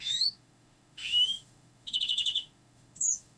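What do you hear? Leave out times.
European greenfinch singing: a long string of short trills and twittering phrases.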